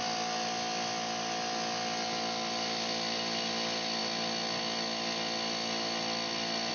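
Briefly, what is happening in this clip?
Central Pneumatic portable air compressor running steadily as it fills a red portable air tank, a constant motor hum with a high whine on top.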